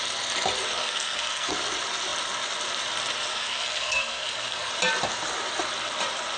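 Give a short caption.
Oxtail pieces and vegetables sizzling in a hot enamelled cast-iron pot, with a metal spoon clinking against the pots several times as the meat is spooned in.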